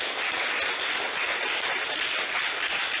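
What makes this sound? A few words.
applause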